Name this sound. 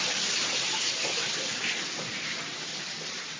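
pouring water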